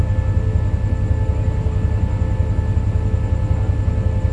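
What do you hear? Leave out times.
Diesel locomotive idling with a steady low throb and a constant hum.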